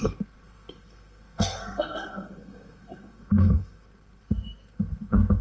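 A person coughing several times, in short separate coughs, the loudest two a little past halfway and near the end.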